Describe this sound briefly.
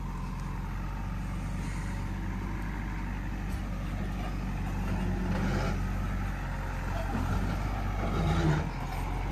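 JCB 3DX backhoe loader's Kirloskar diesel engine running steadily, its pitch and level rising and falling as the machine works under load.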